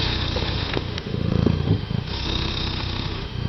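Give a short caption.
Cat purring, continuous and rhythmic.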